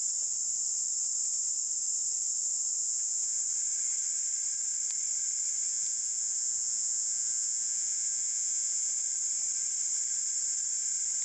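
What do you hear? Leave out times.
Chorus of insects singing: a loud, continuous high shrill that never breaks, with fainter, lower thin tones fading in and out.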